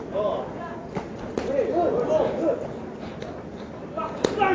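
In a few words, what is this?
boxing gloves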